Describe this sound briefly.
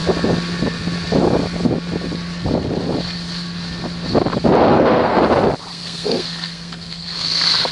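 Skis running downhill on groomed snow, with wind rushing over the microphone.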